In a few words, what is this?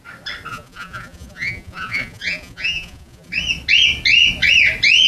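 cockatiel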